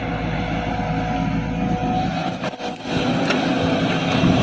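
A JCB crawler excavator's diesel engine running steadily with a steady whine over a low rumble as the machine digs and loads sand, with a brief dip about three seconds in.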